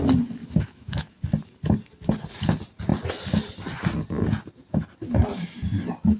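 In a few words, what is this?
massage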